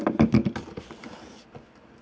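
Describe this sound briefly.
Fingers picking and scratching at the tape and flaps of a cardboard box.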